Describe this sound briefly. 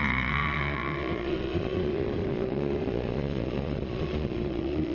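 Sport motorcycle engine running at track speed, its note climbing and dropping with throttle and gear changes, under heavy wind rush on the microphone.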